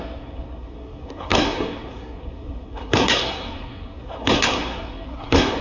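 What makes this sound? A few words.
paintball gun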